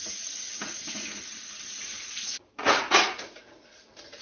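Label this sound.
dishwashing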